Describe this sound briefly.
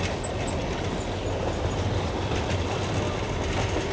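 Darjeeling Himalayan Railway narrow-gauge toy train running along the track, heard from on board: a steady low rumble of the wheels and carriage with light clacking from the rails.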